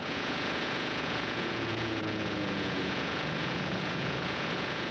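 HH-53 rescue helicopter hovering, heard from inside the cabin: a steady, dense rush of rotor and turbine noise, with a faint falling whine about two seconds in.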